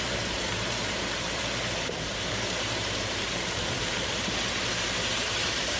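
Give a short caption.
Chicken thighs sizzling steadily in hot oil with chopped onion in a frying pan.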